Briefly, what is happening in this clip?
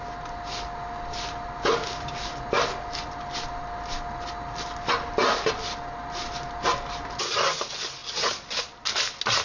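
Spatula spreading a mash of cooked red lentils over a parchment-lined baking tray: soft scrapes and taps on the paper and tray.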